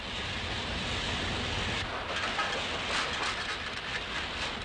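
Steam locomotive running at speed, heard from its cab: a steady noisy rumble of the running gear, with wheel clicks over the rail joints from about halfway in.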